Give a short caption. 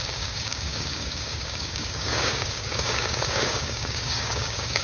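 Dung beetles frying in a hot metal wok, a steady high sizzle, with a metal spatula scraping and clicking against the wok as they are stirred.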